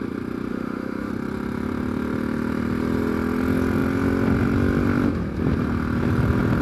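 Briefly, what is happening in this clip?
Bajaj Pulsar NS200 motorcycle running on the road.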